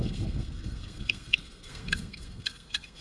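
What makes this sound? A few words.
polishing pad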